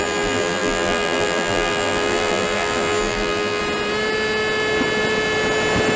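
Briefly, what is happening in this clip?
Wing Wing Z-84 flying wing's electric pusher motor and propeller running with a steady whine, over the rush of air past the airframe, heard from the onboard camera.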